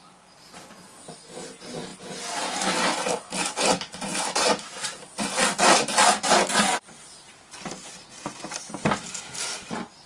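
A file or rasp scraping back and forth along the edge of a plywood board: quick repeated strokes that start about two seconds in and run for about five seconds, then a few lighter strokes.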